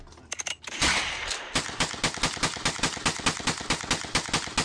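Rifle firing in rapid succession, about five shots a second in one steady string that starts about a second in, after a few scattered sharp shots.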